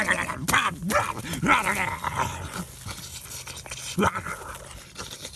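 A person's voice growling and snarling like an animal, with a laugh, for a T. rex puppet mauling a platypus puppet. It is loudest at first and fades toward the end.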